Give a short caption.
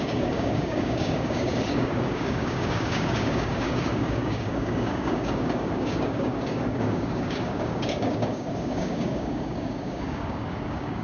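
Long Island Rail Road electric passenger train approaching and running past on elevated track.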